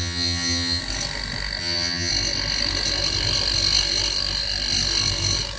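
Cut-open hermetic refrigerator compressor running steadily with a low hum, freshly oiled and turning freely again after being seized. A short click comes right at the start.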